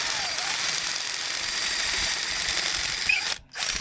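DeWalt 20V XR cordless drill with a letter-T bit, drilling through metal clamped in a vise, running steadily at speed. It stops briefly about three and a half seconds in, then starts drilling again.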